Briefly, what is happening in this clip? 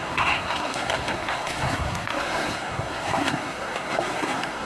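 Shallow river water splashing and sloshing as someone wades and moves through it by hand, with many short irregular splashes and clicks over steady flowing-water noise.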